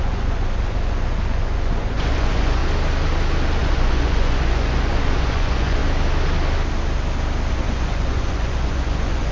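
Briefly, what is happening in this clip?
Loud, steady rushing of water in a canal lock, with a low steady hum underneath.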